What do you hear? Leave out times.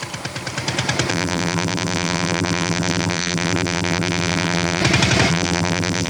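Small dumper truck's engine puttering with a rapid, even beat.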